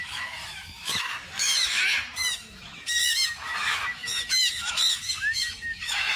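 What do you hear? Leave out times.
A large flock of sun conures calling together, many high-pitched calls overlapping without a break and swelling and ebbing in loudness.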